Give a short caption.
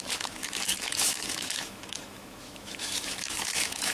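Small clear plastic sleeves crinkling as they are handled.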